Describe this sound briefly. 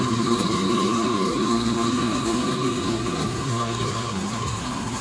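Hydraulic scrap metal baler's power unit running: electric motor and hydraulic pump giving a steady hum with a higher whine over it.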